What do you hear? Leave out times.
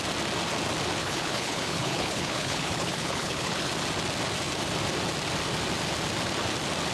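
Heavy rain hitting a moving car's windshield and roof, heard from inside the cabin as a steady, dense hiss.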